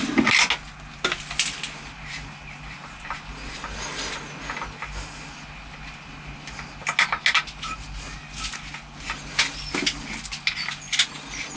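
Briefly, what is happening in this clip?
Hand tools clicking and knocking against metal as a socket ratchet and a spanner work on a fitting of a stopped Bukh DV10 marine diesel during an oil change. The knocks come irregularly.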